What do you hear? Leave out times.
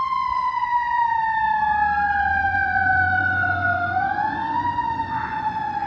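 Fire engine siren wailing as the engine drives off.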